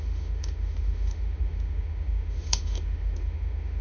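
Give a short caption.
Small scissors snipping paper.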